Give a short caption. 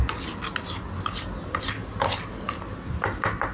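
Metal teaspoon stirring and scraping a thick, gloopy dish-soap and baking-soda mixture in a plastic container, with frequent clicks of the spoon against the plastic.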